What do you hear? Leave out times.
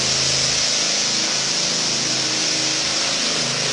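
Walk-behind power trowel running steadily, its small engine and rotating blades floating a fresh cement screed floor.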